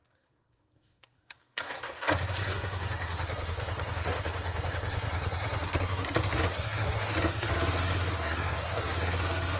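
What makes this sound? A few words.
ATV engine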